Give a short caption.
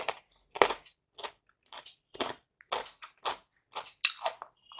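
Close-miked crunchy chewing of raw carrot with rice.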